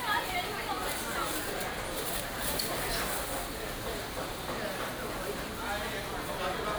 花壇公有市場, Huatan Township - in the public market
Walking in the public market
18 March 2017, ~11:00